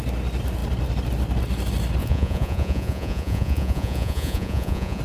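Fishing boat's engine running steadily, a low, even hum.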